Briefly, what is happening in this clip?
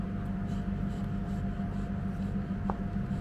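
Great Pyrenees puppy gnawing on a plush bone toy and a rope toy: faint soft chewing and rustling over a steady low hum.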